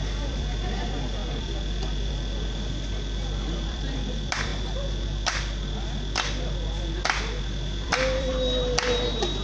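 Hands clapping a slow, even beat, six claps about a second apart, over a steady high-pitched whine. Near the end a long held note sounds alongside the claps.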